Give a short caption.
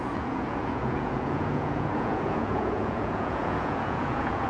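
City street traffic: cars running and passing along a busy road, with a steady low engine hum in the first part.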